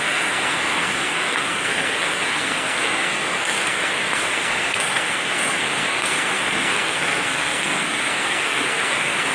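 Steady rain falling, an even rushing noise, with a few faint ticks around the middle.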